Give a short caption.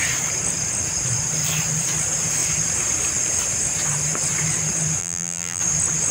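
Night insects chirring: a steady, high-pitched trill with a faint even pulse running underneath.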